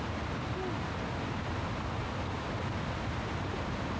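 Steady rushing noise of river water churning over the rocky bank, with wind on the microphone.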